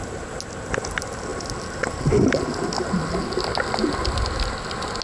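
Underwater sound picked up by a submerged camera: scattered sharp clicks and crackle over a steady wash, with a muffled, wavering low sound starting about one and a half seconds in and lasting about a second and a half.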